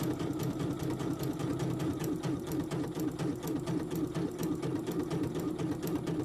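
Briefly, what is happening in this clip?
Portable CNY computerized embroidery machine running steadily, its needle stitching rapidly through thick knit fabric.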